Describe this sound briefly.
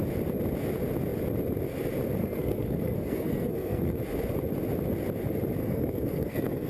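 Steady wind noise on the microphone of a camera mounted on a KTM motorcycle moving at road speed, mixed with the motorcycle's riding noise. It holds level throughout, with no change.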